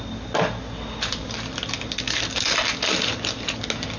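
Foil trading-card pack wrapper crinkling and tearing open in the hands, with cards being handled: a sharp crackle about half a second in, then a quick run of crinkles and crackles in the second half.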